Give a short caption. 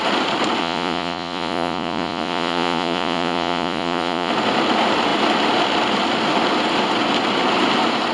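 Heavy rain drumming steadily on a car's roof and windows, heard from inside the cabin.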